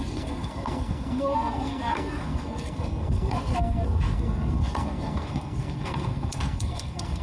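Tennis balls struck by rackets in a practice rally on a grass court: sharp pops, the loudest about every two and a half seconds with fainter hits between. Indistinct voices murmur underneath.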